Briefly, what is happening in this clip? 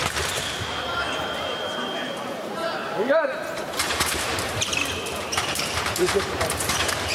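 Sabre fencing bout: fencers' feet stamp and thud on the piste, with sharp clicks among them. Voices call around the hall, and a high steady beep sounds a few times, which fits the scoring apparatus signalling touches.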